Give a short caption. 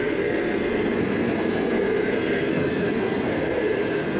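Passenger train passing close at steady speed: an HXD2B electric locomotive.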